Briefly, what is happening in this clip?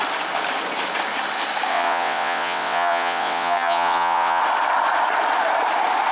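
Hoofbeats of a Thoroughbred horse trotting on wet, muddy dirt arena footing, a steady run of soft thuds.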